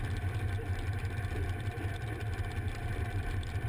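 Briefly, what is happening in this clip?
Front-engine dragster's engine idling loudly and roughly through open headers.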